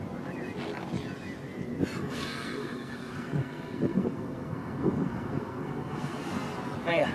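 A motorhome's engine idling steadily, with a couple of brief hissing swells, one in the middle and one near the end.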